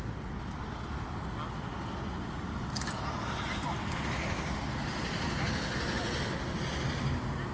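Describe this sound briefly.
Street traffic on a busy city boulevard: a continuous rumble of passing cars with louder swells, and indistinct voices.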